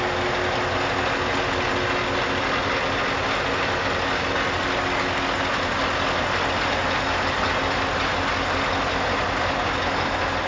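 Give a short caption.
Scania R730's V8 diesel engine idling steadily.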